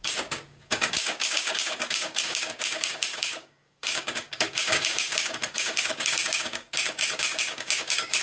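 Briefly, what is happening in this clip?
1954 Alpina SK24 manual typewriter being typed on quickly.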